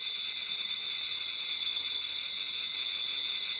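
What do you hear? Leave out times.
Steady high-pitched chirring drone with a fine rapid flutter, like massed crickets, from the soundscape score of a stage performance.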